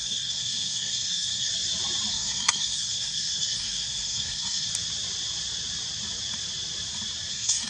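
Steady, high-pitched insect chorus droning without a break, with a few brief faint clicks.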